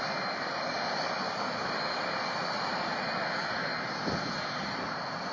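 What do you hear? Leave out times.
Jet aircraft engines running steadily: an even rushing noise with a high whine, swelling a few times.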